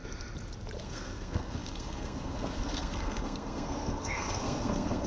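Water lapping and trickling against the hull of a Tucktec foldable kayak, with faint small ticks and a low wind rumble on the microphone that slowly grows louder.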